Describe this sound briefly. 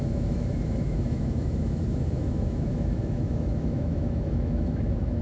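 Airbus A320's IAE V2500 turbofans and airflow heard inside the cabin: a steady, loud rumble with a faint steady hum over it.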